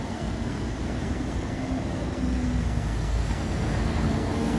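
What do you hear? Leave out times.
Steady rain with city road traffic.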